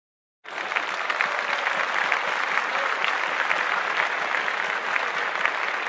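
Applause: many hands clapping, starting abruptly after about a second of silence and then holding steady.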